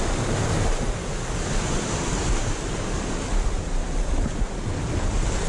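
Sea surf breaking against a rocky shoreline, with steady wind buffeting the microphone.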